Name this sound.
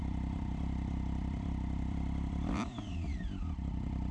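motorcycle engine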